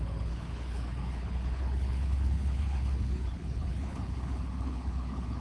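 Wind buffeting the microphone over the rumble of a vehicle's engine and tyres while riding in the open back of a vehicle; the steady, loud noise cuts off suddenly just before the end.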